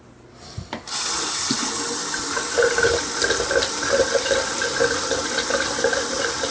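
Bathroom sink tap turned on about a second in, water running steadily into the basin.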